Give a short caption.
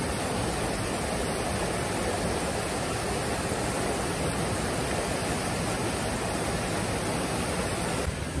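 Mountain river rushing steadily over rocks and rapids.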